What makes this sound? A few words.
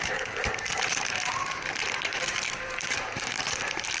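plastic bag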